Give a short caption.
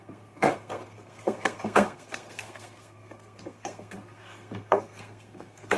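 Groceries being put away in a refrigerator: clear plastic bins and packaged items knocking and clattering against the shelves, with plastic packaging rustling, in irregular handling sounds.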